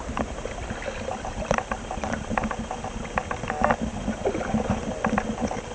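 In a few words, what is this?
water splashing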